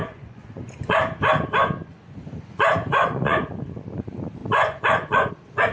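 A dog barking hard in quick volleys of three sharp barks, a new volley about every two seconds.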